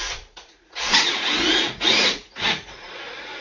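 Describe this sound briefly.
Cordless drill run in short stop-start bursts into timber floor joists.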